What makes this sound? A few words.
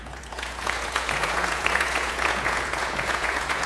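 applause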